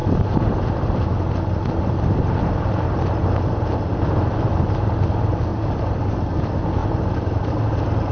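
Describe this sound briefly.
Steady low drone of a motor vehicle's engine and road noise while driving along, heard from aboard the vehicle.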